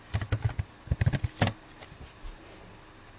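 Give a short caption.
Computer keyboard typing: a quick run of keystrokes.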